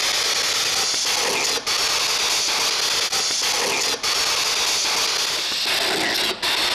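Spirit box sweeping through radio stations: a steady hiss of static, broken by a few brief dropouts as it scans.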